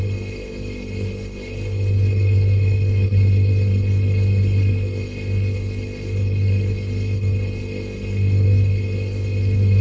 Poznan, Windy Hill district, kitchen - refrigerator
i placed the recorder behind the fridge. nice layers of sounds, different ringing sounds, cracks of the casing, drops and flow of the cooling gas, and wonderful low end drone
Poznań, Poland